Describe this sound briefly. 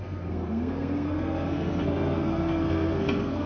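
John Deere 331G compact track loader's 91 HP Yanmar diesel running steadily while the hydraulic loader arms and bucket are worked.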